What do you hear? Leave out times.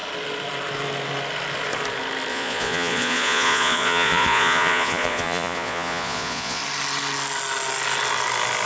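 Model Sprinter railcar running on the track.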